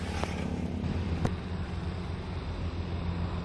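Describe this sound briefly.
New Holland tractor's diesel engine running steadily while it pulls a rotary tiller through a flooded rice paddy.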